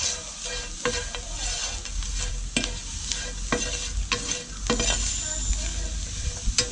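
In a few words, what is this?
pan stirring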